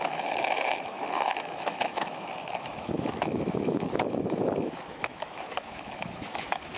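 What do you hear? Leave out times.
Plastic cruiser skateboard rolling over concrete pavement: a steady, loud wheel rumble with sharp clacks here and there.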